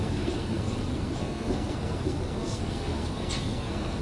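Steady low background rumble, with a few faint short strokes of a marker writing on a whiteboard.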